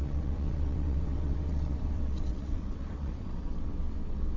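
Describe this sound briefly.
Car engine and road noise while driving.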